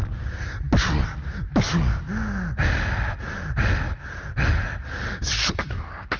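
Human beatboxing into a handheld microphone: a rhythm of kick and snare sounds made with the mouth, mixed with short sliding bass tones.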